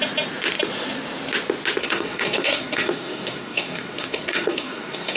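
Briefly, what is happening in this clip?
Sharp clicks of buttons being pressed on a Fisher F75 metal detector's control box: a scattered run of quick taps, some in fast clusters, with quiet between.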